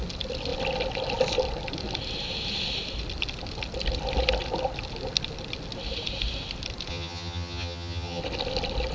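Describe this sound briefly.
Scuba diver breathing through a regulator, heard underwater.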